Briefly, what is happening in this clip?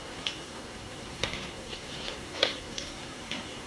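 Aluminium forearm crutches and feet tapping on a laminate floor during slow crutch walking on an injured leg.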